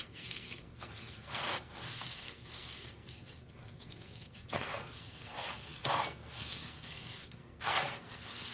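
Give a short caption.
Hands crushing and crumbling powder-coated dry floral foam (Oasis) in a bowl of gym chalk and baby powder.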